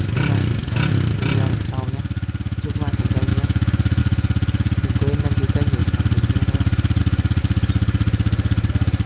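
Honda Winner X motorcycle's single-cylinder four-stroke engine running at the exhaust, its muffler fitted with a homemade perforated cover tip: uneven for about the first two seconds, then settling into a steady, evenly pulsing idle.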